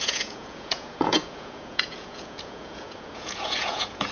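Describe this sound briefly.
Kitchen utensils and dishes knocking and clinking.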